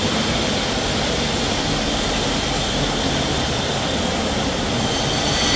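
Steady rushing noise with a hiss and no clear tone or rhythm, growing louder and brighter about five seconds in.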